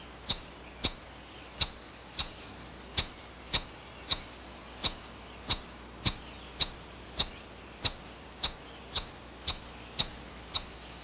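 A striped squirrel's chip call: short, sharp, high chirps repeated about twice a second over a faint hiss. Just before the end a drawn-out cat's meow cuts in.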